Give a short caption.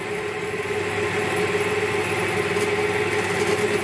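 Wood lathe running with a steady motor hum while a hand-held turning chisel cuts into a spinning wooden table-leg blank, a rough scraping and shaving sound that swells and eases as the tool is pressed in and moved along.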